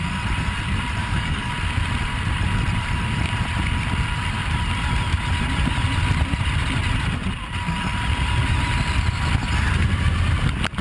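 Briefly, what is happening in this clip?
Vaterra Twin Hammers electric RC rock racer driving over grass and gravel, heard from a camera mounted on the car: drivetrain and tyre noise with wind, over a thin steady high tone.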